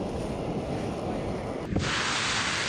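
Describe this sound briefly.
Roaring rush of a fireball as a water-filled balloon drops into smoking-hot vegetable oil: the water flashes to steam and throws the burning oil into the air.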